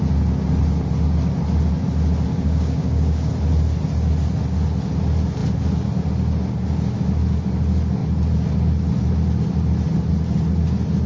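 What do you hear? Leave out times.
KiHa 185 series diesel railcar heard from inside the passenger cabin: its diesel engine running under load as the train gets under way, over the rumble of the running gear.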